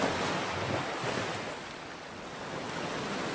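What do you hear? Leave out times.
Ocean surf.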